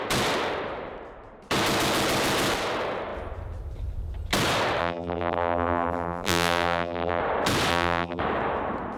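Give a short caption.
IWI Galil battle rifle in 7.62 NATO firing with its factory muzzle brake, a harsh, deafening report.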